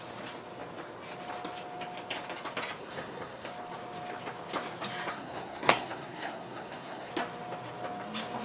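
Scattered soft taps and scuffs of a dancer's sneakers on a hard floor as she moves slowly, irregular and quiet, with one sharper knock about five and a half seconds in. A faint steady hum runs underneath.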